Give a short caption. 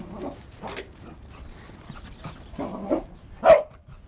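Cavalier King Charles spaniels barking in play.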